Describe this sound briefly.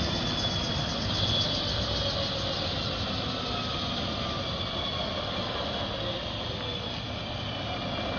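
Turbine helicopter on the ground with its engine and main rotor running down: a steady turbine whine and rotor noise that slowly falls in pitch and grows gradually quieter.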